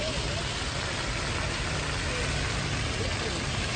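A small tourist road train's engine idling in a steady low run under a constant hiss, with faint voices of people.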